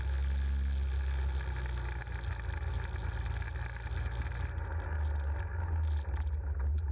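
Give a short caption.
Can-Am 1000 quad's V-twin engine running steadily at low speed as the ATV rides over a rough track, a deep rumble throughout.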